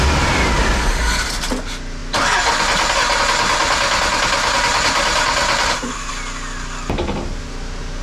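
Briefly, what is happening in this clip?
1979 Toyota Corolla's four-cylinder engine being cranked by its starter in two long bursts, turning over with an even rhythm but not catching. It won't fire because the carburettor's float bowl is dry, its fuel inlet plugged by a broken float needle tip.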